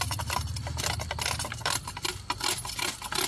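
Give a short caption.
Sugarcane being cut by hand.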